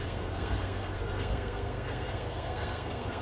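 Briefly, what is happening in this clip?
MBTA commuter train coaches rolling past.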